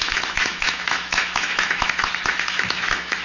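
Audience applauding: many hands clapping at once, fading out right at the end.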